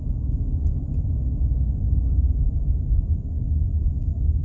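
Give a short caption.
Steady low rumble of a car driving slowly on a paved street, heard from inside the cabin: road and engine noise.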